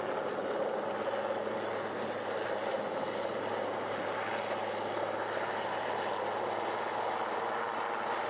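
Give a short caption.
Large military transport helicopter flying a low pass.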